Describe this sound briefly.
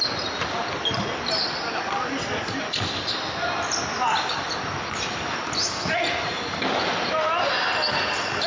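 Live game sound of an indoor basketball game: a ball bouncing on a hardwood court with repeated sharp thuds, under players' scattered shouts and chatter, echoing in a large gym hall.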